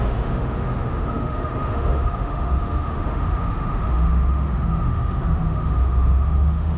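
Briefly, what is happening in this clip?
Steady rumble of vehicle noise.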